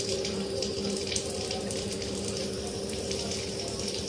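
Steady rushing noise like running water, over a low steady hum.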